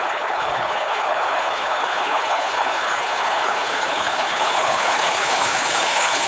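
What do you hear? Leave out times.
Freight train of tank wagons rolling past behind a Newag Dragon 2 electric locomotive: a loud, steady noise of steel wheels running on the rails that carries on for the whole time the wagons go by.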